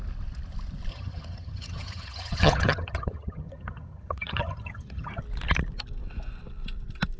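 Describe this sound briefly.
Water and wind noise around an inflatable boat.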